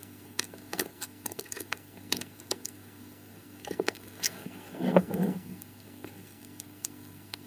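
Small screwdriver scraping and picking at the edge of an LED spotlight's sealed housing, prying at a circuit board that seems glued in: irregular faint clicks and scratches, with a louder, fuller scrape about four and a half seconds in.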